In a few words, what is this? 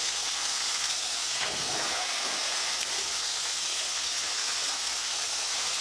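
water splashing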